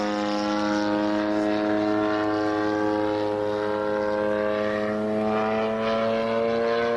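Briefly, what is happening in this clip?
Desert Aircraft DA-70 twin-cylinder two-stroke gas engine and 24x10 carbon propeller of a large radio-controlled aerobatic plane running in flight. Its pitch rises and falls with the throttle during the manoeuvres.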